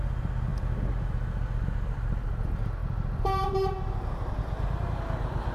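Triumph Speed Twin's parallel-twin engine running steadily under way, and a vehicle horn beeps once, briefly, about three and a half seconds in.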